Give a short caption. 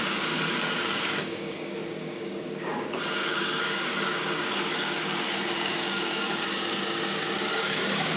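Automatic lathe-type roll slitter running: a spinning vinyl tape roll is sliced by a circular blade, giving a steady hiss over a machine hum.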